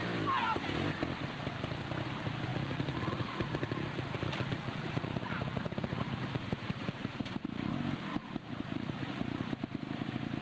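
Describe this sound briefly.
Trials motorcycle engine running at low revs as the bike is ridden over rocks and through a shallow creek, with a few short rises in revs.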